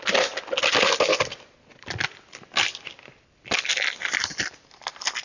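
Foil wrapper of a block of cream cheese crinkling in several short bursts as it is peeled open.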